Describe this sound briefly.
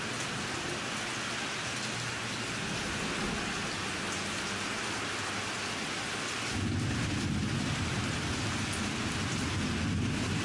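Steady rain.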